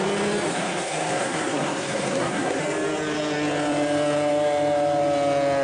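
Two-stroke Suzuki Sport 120 race motorcycle engines revving and held at high revs while the bikes wait to start, several engine pitches overlapping; the main pitch sags slightly toward the end.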